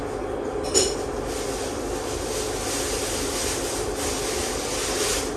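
Steady low room hum, with one sharp click a little over half a second in and soft rustling toward the end.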